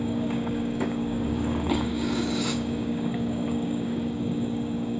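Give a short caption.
Steady electrical hum.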